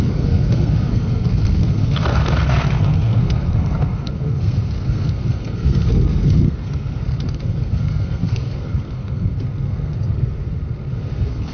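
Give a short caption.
Heavy rain on a car's windshield and body with rumbling thunder, heard from inside the moving car during a severe thunderstorm.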